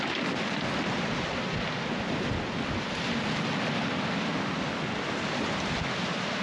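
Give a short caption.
Small waves washing onto a pebble shore, with wind buffeting the microphone.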